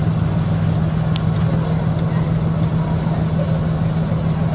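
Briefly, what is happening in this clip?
Blue Bird Vision school bus engine idling while stopped, a steady low drone.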